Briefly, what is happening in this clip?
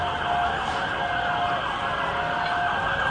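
Several emergency vehicle sirens sounding at once, their rising and falling wails overlapping.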